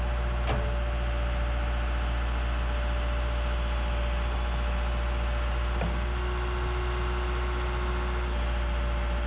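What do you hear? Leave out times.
Backhoe engine running steadily, with a steady higher whine over its low hum and a couple of sharp knocks.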